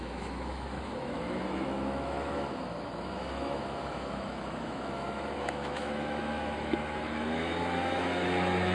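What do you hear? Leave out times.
Piaggio Zip scooter's small engine running while being ridden.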